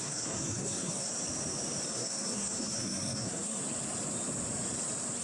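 Outdoor evening ambience: insects chirring in a steady high band, over an uneven low rumble of wind on the microphone.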